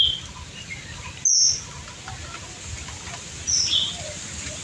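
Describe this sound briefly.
Birds calling outdoors.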